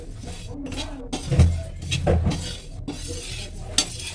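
A metal slotted spoon stirring and scraping dry sesame seeds around a metal kadhai, with scattered clinks and knocks of metal on the pan. The seeds are being dry-roasted without oil and are not yet popping.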